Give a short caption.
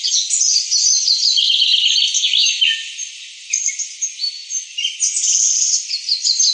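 Several songbirds singing, with overlapping high chirps and quick trills that come and go in waves.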